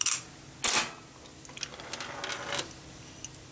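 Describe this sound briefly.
Two sharp knocks of metal parts against a steel workbench as a carburetor is handled.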